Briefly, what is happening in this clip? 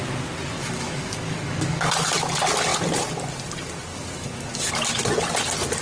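Siberian Husky puppy splashing water in a plastic tub with its paws and muzzle, in three bursts.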